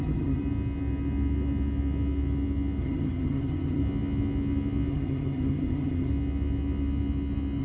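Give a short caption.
Steady cabin drone of an Airbus A320-family airliner climbing after takeoff: a low rumble under one strong steady hum and several fainter steady whines from the jet engines.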